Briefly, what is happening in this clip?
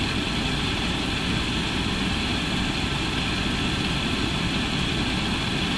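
Steady low room hum with no distinct events.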